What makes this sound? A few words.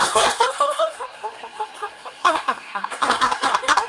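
laughter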